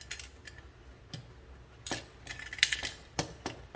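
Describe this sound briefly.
Scattered clicks and metallic clinks as a horseshoe-shaped bicycle frame lock is handled: its steel shackle and cable end, key and small metal parts knocking and clinking at irregular intervals.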